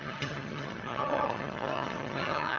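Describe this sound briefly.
Footballers calling and shouting to each other on the pitch.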